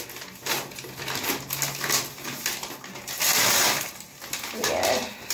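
Handling noise from a cardboard hair-relaxer kit box moved about close to the microphone: scattered rustles and light knocks, with the loudest scrape just before three and a half seconds in.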